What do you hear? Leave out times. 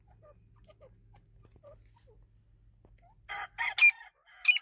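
White francolin (teetar) calling.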